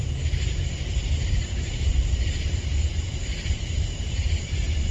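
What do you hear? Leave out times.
Steady chorus of night insects, a continuous pulsing trill, over a low steady rumble.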